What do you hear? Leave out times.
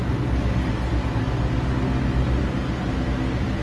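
Robot vacuum cleaner running across a hard tile floor: a steady whir of its suction fan and brushes, with a low hum and a faint high tone.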